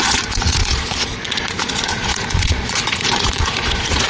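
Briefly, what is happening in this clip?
Foil Magic: The Gathering booster pack wrapper crinkling and tearing as it is ripped open by hand, in irregular crackly bursts throughout.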